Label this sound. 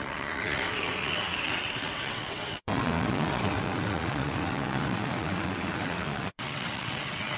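ambient noise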